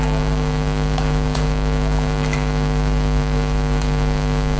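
Steady electrical mains hum with a few faint, light clicks scattered through it.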